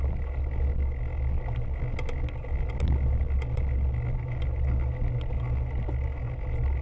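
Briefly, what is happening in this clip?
Heavy low rumble of wind and vibration on a bike-mounted action camera's microphone while a cyclocross bike rides over bumpy grass.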